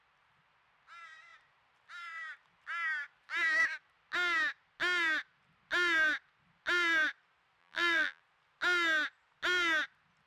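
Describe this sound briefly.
American crow fledgling begging.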